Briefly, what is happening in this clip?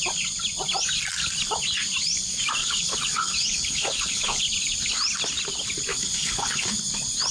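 Chickens clucking over a steady high trilling of crickets and other insects, with short bird chirps and scattered light knocks.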